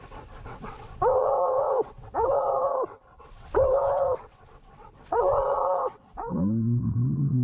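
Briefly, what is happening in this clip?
A blood-trailing hound baying a cornered whitetail buck.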